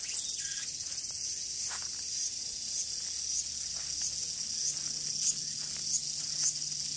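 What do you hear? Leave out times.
A steady, high-pitched chorus of summer insects shrilling in the trees.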